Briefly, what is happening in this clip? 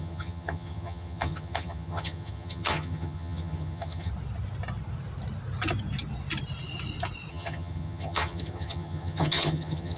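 Small metallic clicks and jangles of a saw chain being handled and fitted around a chainsaw bar, with a screwdriver clicking against the bar mount.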